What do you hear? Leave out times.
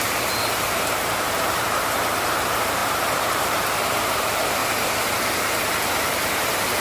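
Steady, even rushing noise with a faint low hum underneath, unchanging throughout.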